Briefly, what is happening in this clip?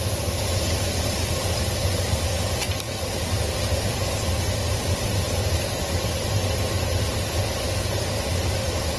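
Hot vegetable oil sizzling steadily as drops of thin besan batter fall in and fry into tiny mihidana pearls, with a steady low hum underneath.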